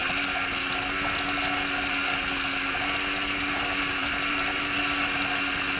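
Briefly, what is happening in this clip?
Boat engine running at speed, its pitch dipping and recovering several times, over a steady rush of water and spray.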